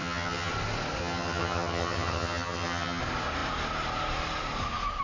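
Stock 2020 GMC Sierra 1500's 5.3-litre V8 running hard in a burnout, the rear tyres spinning with a steady high tyre squeal over the engine. The sound cuts off suddenly near the end.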